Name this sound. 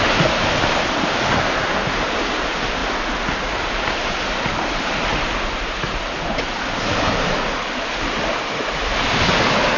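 sea waves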